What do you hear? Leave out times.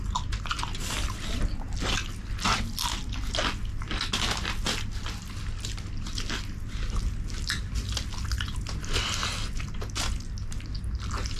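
People chewing and eating fish curry with rice close to the microphone: many short, irregular mouth clicks over a steady low hum.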